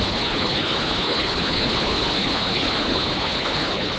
燕子洞, Lüdao Township - next to a large rock cave
Standing next to a large rock cave, Sound of the waves